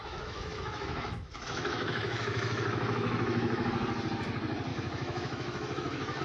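An engine running steadily. It is louder and steadier from about one and a half seconds in, with an even low hum.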